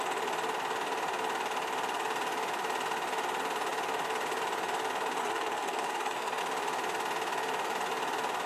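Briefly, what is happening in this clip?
8 mm film projector running: a steady, even mechanical whir and clatter with a constant hum.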